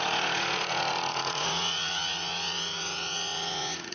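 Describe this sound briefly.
Small two-stroke engine of a kids' petrol mini dirt bike, cold and running on choke, revving loudly as it pulls away.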